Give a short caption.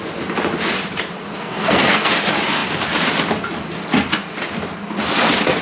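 Elastic cargo net being stretched over a nylon tent bag and hooked onto a motorcycle seat bag: fabric rustling and handling noise, with a few sharp clicks as the net's plastic hooks catch and knock.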